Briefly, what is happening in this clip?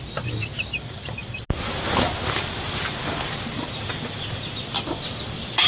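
Mostly near silence.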